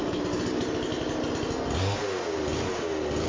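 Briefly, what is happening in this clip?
Petrol chainsaw running at high revs while cutting into fired brick. Its pitch sags under load several times and picks up again, with a gritty cutting hiss over the engine.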